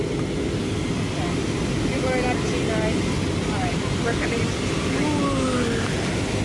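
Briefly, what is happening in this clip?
Steady cabin noise of an Airbus A320-200 airliner in flight, the low, even sound of its engines and rushing air heard from a window seat, with faint voices over it.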